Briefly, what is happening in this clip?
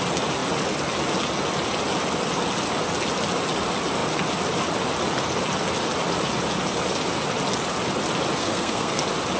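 Steady rain falling on leaves and foliage: an even hiss with faint ticks of single drops, unchanging throughout.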